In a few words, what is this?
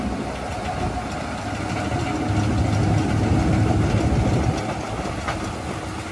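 tractor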